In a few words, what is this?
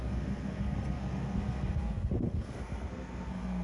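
forklift engine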